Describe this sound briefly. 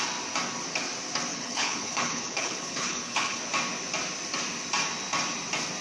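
Wavy-chip pellet cutting machine running.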